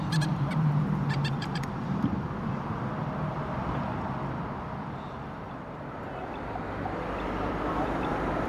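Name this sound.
goose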